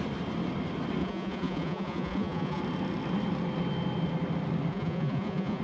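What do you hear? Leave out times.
Steady in-flight cabin noise of a Boeing 777-300ER as heard in its lavatory: a constant low roar of jet engines and rushing air.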